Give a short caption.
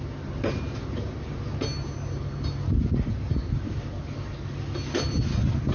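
A door being worked open and shut, with several sharp knocks and clunks against its frame.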